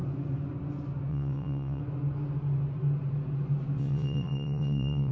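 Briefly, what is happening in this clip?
Modernized 1970s hydraulic elevator car travelling between floors, with a steady low hum and rumble from the drive carried into the cab.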